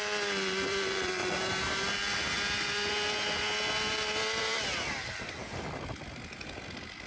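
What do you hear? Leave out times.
Gas chainsaw cutting into a large white oak log, running steadily at full throttle under load.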